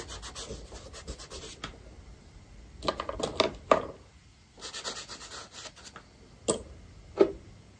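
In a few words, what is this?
crayon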